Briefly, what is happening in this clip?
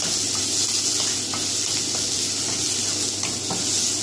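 Sliced onions sizzling in a little oil in a nonstick wok while a wooden spatula stirs them, with small clicks and scrapes against the pan.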